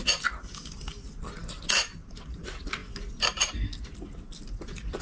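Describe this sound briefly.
Cutlery and dishes clinking while eating: irregular sharp clicks and scrapes.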